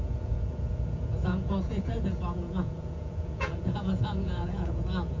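Steady low rumble of a coach bus's engine and road noise, heard from inside the passenger cabin, with a person's voice talking over it.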